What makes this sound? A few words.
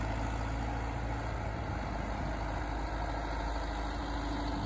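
tractor engine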